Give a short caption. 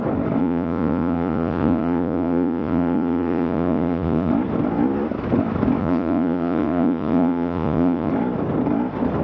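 Dirt bike engine running hard, its revs rising and falling over and over as the throttle is worked.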